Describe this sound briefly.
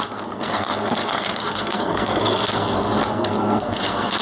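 Packaging crinkling and crackling as it is handled and opened by hand, with irregular small clicks throughout.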